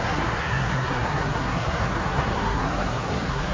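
Steady background rumble and hiss with a low hum, unchanging throughout.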